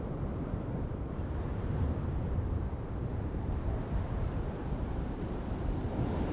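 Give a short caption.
Atlantic surf washing in and breaking along a flat sandy beach, a steady wash of noise with wind rumbling on the microphone.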